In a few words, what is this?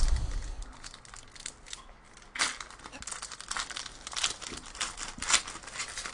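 card pack wrapper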